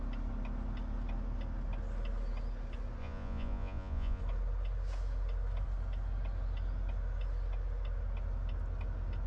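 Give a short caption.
Volvo semi truck's diesel engine running at low speed as the truck maneuvers slowly, heard from inside the cab as a steady low rumble. A fast, regular light ticking runs over it.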